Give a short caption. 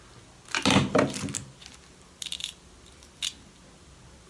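Hard plastic parts of a mini desk vacuum cleaner clicking and clacking as a nozzle attachment is handled and fitted.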